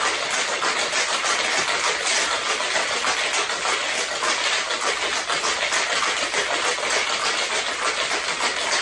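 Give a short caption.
Ice rattling hard in a metal cocktail shaker being shaken fast.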